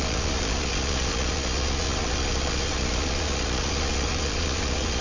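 Steady mechanical drone of running machinery: a constant low hum with an even hiss over it.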